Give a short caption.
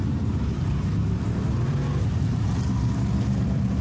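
Off-road vehicle engine running loud and steady under load.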